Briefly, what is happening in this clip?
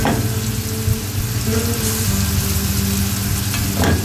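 Grated onion sizzling in hot oil in a nonstick pan, stirred with a plastic spatula that scrapes and now and then taps sharply against the pan.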